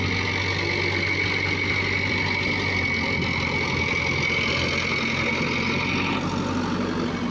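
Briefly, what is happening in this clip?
Diesel engines of a JCB 3DX backhoe loader and an Eicher 480 tractor running steadily.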